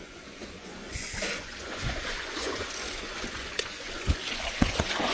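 Bicycle rolling over a rough dirt trail: a steady rush of tyre and riding noise that swells about half a second in, with sharp knocks and rattles from bumps coming more often in the second half.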